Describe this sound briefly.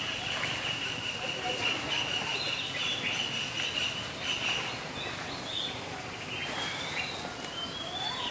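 Outdoor woodland ambience with birds calling.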